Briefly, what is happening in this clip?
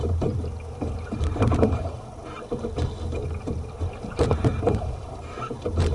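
Single sculling boat under way, rowed with two oars.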